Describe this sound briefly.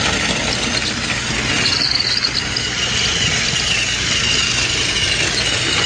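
A small electric motor running steadily with a high whine and a light rattle, typical of a battery-powered toy train on plastic track.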